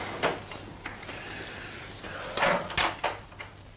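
A wooden door being opened and shut: a latch click about half a second in, then two knocks close together near the three-second mark as it closes, followed by a few light clicks.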